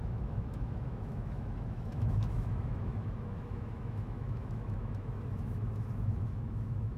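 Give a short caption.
Steady low rumble of a car driving at road speed, engine and tyre noise heard from inside the cabin.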